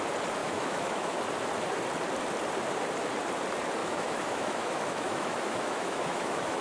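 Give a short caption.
A forest river flowing, a steady, even sound of running water.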